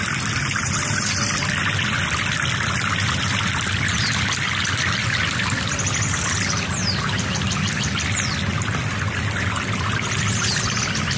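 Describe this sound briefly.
Steady trickling of running water, with short faint high chirps now and then.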